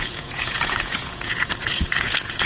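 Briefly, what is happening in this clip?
Cyclone dust collector running steadily through a flexible hose.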